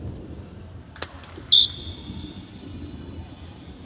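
Steady low outdoor rumble, with a sharp click about a second in and a short, sharp high-pitched sound near the middle that fades out as a thin tone.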